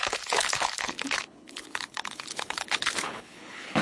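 Quick, irregular crackling and rustling with sharp clicks from a rubber costume and cloth coat moving about. There is a brief lull about one and a half seconds in, and it quietens near the end.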